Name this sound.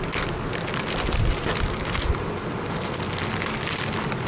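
plastic bag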